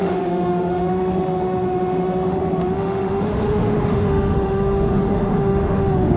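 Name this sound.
drone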